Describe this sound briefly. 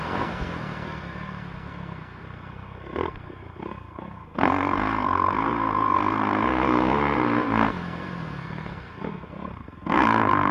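450 cc four-stroke dirt bike engine being ridden hard, revving up and falling back again and again as the rider works the throttle and gears.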